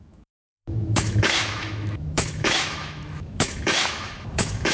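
Steyr LG110 PCP air rifle firing four shots about a second apart, each a sharp report that trails off quickly; the first comes about a second in.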